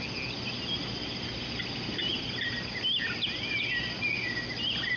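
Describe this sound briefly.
Outdoor bush ambience: a steady high-pitched insect drone throughout.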